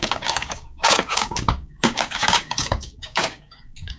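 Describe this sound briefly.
A cardboard trading-card box and the foil card packs inside it being handled, with crinkling and quick scraping clicks.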